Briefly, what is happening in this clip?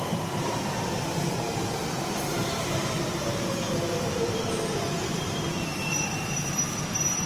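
London Underground 1992 stock train running into the platform, its motor whine falling steadily in pitch as it slows.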